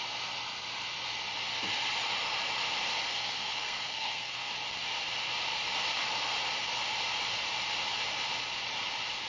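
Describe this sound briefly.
Ammonium dichromate decomposing in a clay model volcano: a steady hiss as the reaction throws up ash.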